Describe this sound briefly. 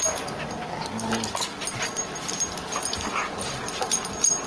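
Two dogs play-fighting: scuffling, jaw snaps and short cries.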